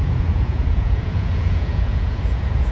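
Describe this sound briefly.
Twin jet engines of a Boeing 767-300ER heard from across the airfield as a low, steady rumble, mixed with wind buffeting the microphone.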